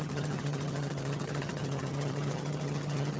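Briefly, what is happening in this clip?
Helicopter engine and rotors heard from inside the cabin in flight: a steady drone with a strong low hum.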